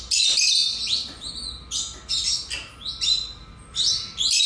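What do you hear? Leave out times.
Pair of lutino rosy-faced lovebirds chirping and screeching in rapid, high-pitched bursts, one call after another.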